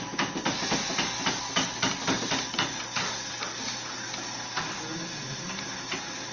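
Small line-following robot built from Merkur metal kit parts running along its track: irregular clicking and rattling, several clicks a second, over a steady hiss.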